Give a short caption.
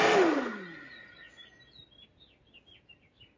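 Vevor RR500 refrigerant recovery machine running in purge mode, a loud steady hum over a rushing noise.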